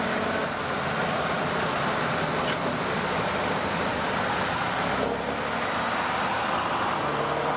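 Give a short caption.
Eight-wheeled off-road trial truck's diesel engine working and revving as it climbs a steep muddy slope.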